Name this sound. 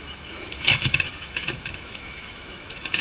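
roof tiles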